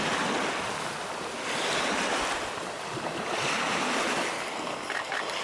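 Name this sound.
waves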